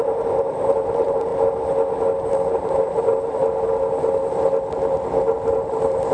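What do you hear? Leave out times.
Xiaomi Mijia M365 electric scooter riding steadily at about 25 km/h on a wet street: a steady mid-pitched whine over an even rushing noise of tyres and air.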